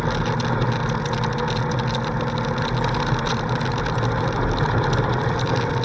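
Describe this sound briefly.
Polaris RZR side-by-side's engine running at a steady cruise, heard from on board as a constant low hum with no marked revving.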